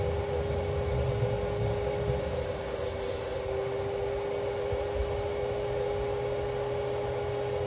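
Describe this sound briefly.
Graco FinishPro HVLP 9.0 turbine running with a steady whine while its spray gun hisses in repeated bursts as paint is sprayed onto a steel air tank.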